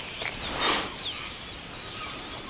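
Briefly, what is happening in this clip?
Small birds chirping faintly over a quiet outdoor background.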